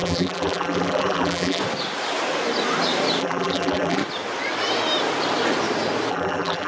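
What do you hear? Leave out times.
Seaside ambience.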